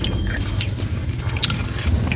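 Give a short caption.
A dog biting and chewing on a grilled chicken drumstick held in a hand.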